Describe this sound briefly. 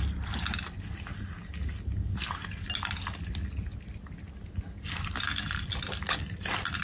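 Slime being kneaded by hand through small plastic beads in a glass dish: a run of fine crunching and clinking, with a few louder sharp clicks.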